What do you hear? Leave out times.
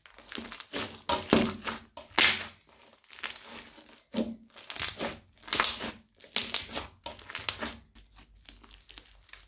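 Pink crunchy slime full of small beads being kneaded, folded and pressed by hand.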